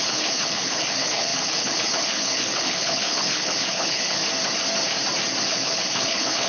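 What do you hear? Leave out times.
High-speed band saw of a paper napkin cutting machine running continuously: a steady hissing whir with a constant whine, unbroken.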